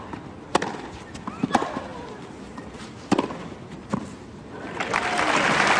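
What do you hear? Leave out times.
Tennis rally.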